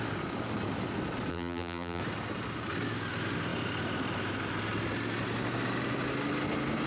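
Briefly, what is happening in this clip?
Motorcycle engine running on the move, its pitch rising and falling with the throttle, over a steady rush of wind noise.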